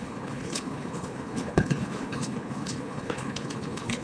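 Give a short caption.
A few faint, scattered clicks and taps of chicken bones and fingers against a ceramic plate and bowl while meat is picked off a chicken leg by hand.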